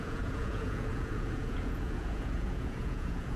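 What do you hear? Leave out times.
Steady outdoor street ambience, a low even rumble of road traffic.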